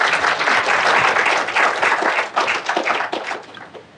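Audience applauding at the end of a talk, a dense patter of many hands clapping that dies away near the end.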